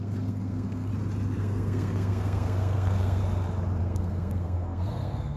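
A motor's steady low hum that swells toward the middle and changes pitch about five seconds in.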